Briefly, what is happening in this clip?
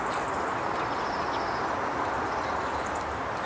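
Wind-blown outdoor ambience: a steady rushing noise.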